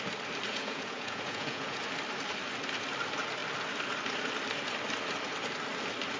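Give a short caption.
Model railway freight train running along the track: a steady rolling rattle of small wheels on rails, with fine clicking as the wagons pass over joints and pointwork.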